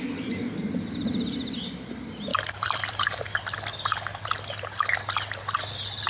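A dog lapping water from a bowl: a run of quick wet laps at about three a second, starting about two and a half seconds in and stopping shortly before the end.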